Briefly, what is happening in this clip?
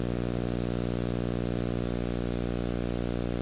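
Steady electrical hum and buzz with many overtones from a VHS tape playback, starting abruptly at the first instant and holding an even level throughout, with a faint thin high whine above it.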